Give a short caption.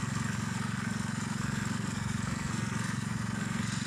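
Maxitrack Plymouth ride-on miniature locomotive running steadily along the track, a constant mechanical drone.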